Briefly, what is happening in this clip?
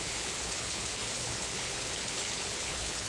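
Steady heavy rain falling on trees, lawns and paved paths: an even hiss with the patter of countless drops.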